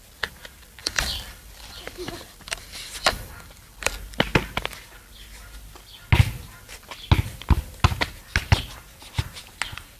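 A football being kicked and juggled, a string of sharp, irregular ball thumps that come in a quicker run in the second half.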